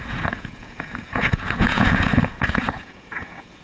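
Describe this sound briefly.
A faint steady rush of falling water from a waterfall, broken several times by loud irregular rumbling buffets of wind and handling noise on an action camera's microphone.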